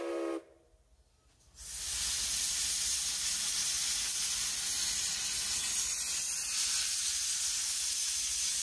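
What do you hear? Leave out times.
Steam locomotive No. 14 of the Frisco Silver Dollar Line gives two short whistle toots. After a brief pause, a long steady hiss of steam blows out around its cylinders.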